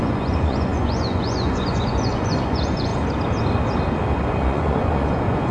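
Steady low noise of a distant CSX freight train's diesel locomotives approaching. A small bird sings a quick run of high chirps from about half a second in until about four seconds in.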